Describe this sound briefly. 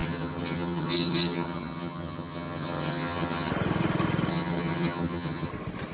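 Motorcycle engine running on the move.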